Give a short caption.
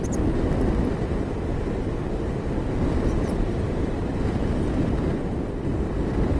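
Airflow of a paraglider in flight buffeting the action camera's microphone: a loud, steady low rumble of wind noise.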